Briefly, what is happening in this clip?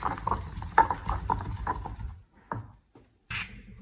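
Kitchen handling sounds: cookware and utensils clinking and knocking.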